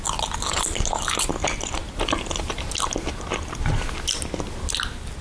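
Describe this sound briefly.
Close-miked mouth sounds of biting and chewing sticky, foamy marshmallows: a dense run of small wet clicks and smacks.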